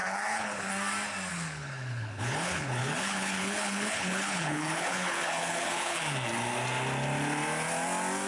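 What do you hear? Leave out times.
Racing car engines on a hill climb, revving hard and changing gear. The pitch climbs and drops again and again as the cars accelerate and brake.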